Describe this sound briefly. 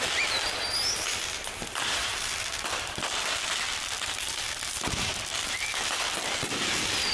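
Aerial fireworks going off: repeated bangs and dense crackling from bursting shells, with several high whistles that fall in pitch.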